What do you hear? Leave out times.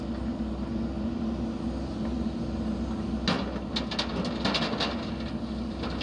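JCB 3DX backhoe loader's diesel engine running steadily under load while its bucket digs into a pile of stones.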